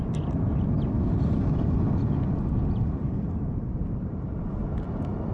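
Steady low outdoor rumble of wind and ocean surf, with a few faint clicks.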